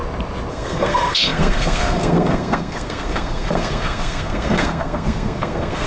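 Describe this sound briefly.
Soft handling noises from a small steel-cased electric kiln being worked on: rubs and light knocks as hands press masking tape onto the case and shift the kiln and its power cord on a table.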